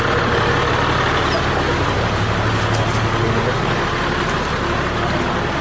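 Engine idling with a steady low hum.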